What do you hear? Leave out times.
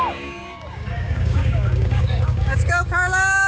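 Side-by-side engines running hard.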